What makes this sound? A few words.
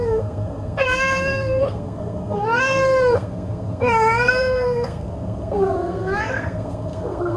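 cat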